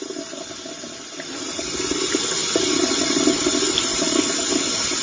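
A sink tap running in a thin, steady stream of water, growing louder about one and a half seconds in.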